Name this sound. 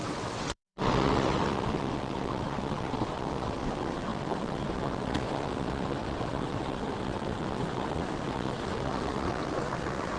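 stream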